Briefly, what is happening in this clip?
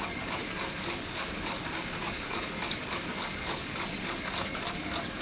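Automatic candle wick cutting machine running, its belt-driven cutter chopping wick into short lengths with a fast, even mechanical clatter.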